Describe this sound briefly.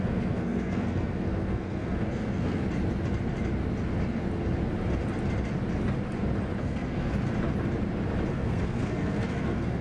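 Scania K280UB bus's 9.3-litre five-cylinder DC9 diesel running under way, heard from inside the cabin along with steady road noise. The engine note holds steady and shifts a little in pitch a few times as the bus drives on.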